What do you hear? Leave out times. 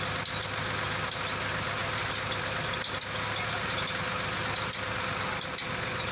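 Diesel tractor engine running steadily at constant speed.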